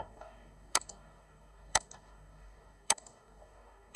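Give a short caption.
Computer mouse clicking.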